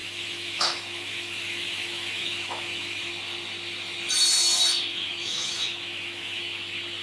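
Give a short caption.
Sliding panel saw running steadily.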